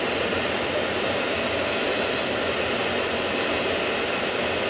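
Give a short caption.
Steady roar of the F/A-18F Super Hornet's twin turbofan jet engines and rushing air, heard inside the cockpit on a carrier landing approach.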